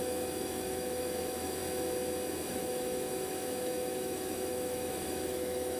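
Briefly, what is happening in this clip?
Fieldpiece VP85 DC-motor vacuum pump running steadily while its oil is drained on the fly under vacuum: a steady whine of several tones over a rushing hiss.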